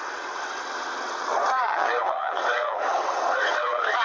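Body-camera audio of a steady rush of roadside traffic noise, with voices talking indistinctly from about one and a half seconds in.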